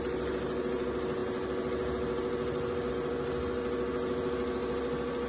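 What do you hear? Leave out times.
Richpeace two-head CNC sewing machine stitching quilted leather.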